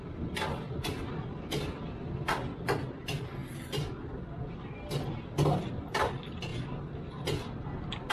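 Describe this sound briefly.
Close-up eating sounds of a person slurping and chewing instant noodles.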